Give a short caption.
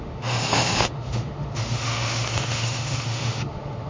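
Stick welding with 6010 electrodes: a few short bursts of arc hiss.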